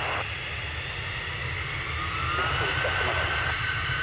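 Jet engines of an easyJet Airbus A320-family airliner running as it rolls on the runway: a steady low rumble, with an engine whine that appears about halfway through and begins to rise near the end as the engines start to spool up.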